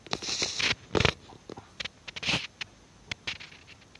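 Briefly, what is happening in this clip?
A bird chirping a few times in short, high calls, among scattered sharp clicks.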